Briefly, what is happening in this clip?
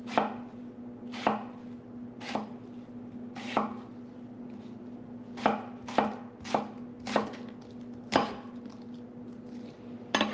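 Chef's knife chopping an apple on a wooden butcher-block board.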